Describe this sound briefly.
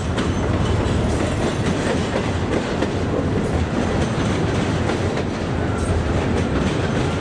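Double-stack intermodal freight train rolling past: the steel wheels of the loaded container well cars clack over rail joints in a steady rumble.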